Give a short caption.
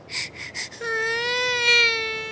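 Newborn baby fussing: three short breathy whimpers.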